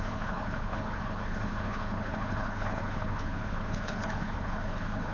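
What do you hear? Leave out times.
Steady engine drone and road noise heard from inside a route-taxi minibus.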